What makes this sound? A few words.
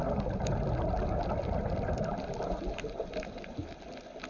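water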